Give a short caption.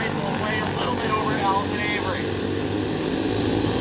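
Several racing go-kart engines running at speed together as the karts lap a dirt oval: a steady drone.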